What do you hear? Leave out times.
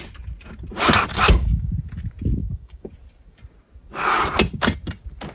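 Telescoping rooftop-tent ladder being extended section by section from the top, its stair locks snapping into place with sharp clicks.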